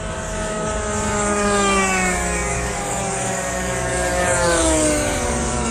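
Engines of several radio-controlled model warplanes buzzing overhead, with two close passes whose pitch falls as they go by, about one and a half seconds in and again about four and a half seconds in.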